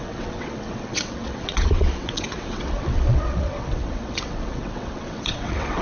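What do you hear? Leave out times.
A person chewing a mouthful of loaded tortilla-chip nachos close to the microphone, with scattered sharp crunches and clicks.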